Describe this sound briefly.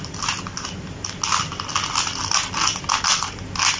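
A plastic 3x3 Rubik's cube being turned by hand.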